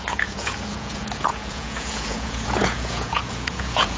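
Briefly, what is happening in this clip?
Shar Pei puppy close to the microphone, mouthing at a hand: a scatter of short, soft clicks and small noises over a low steady rumble.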